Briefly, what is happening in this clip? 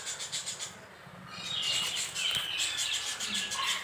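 Small birds chirping.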